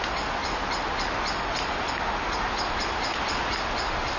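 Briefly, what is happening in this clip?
Outdoor ambience.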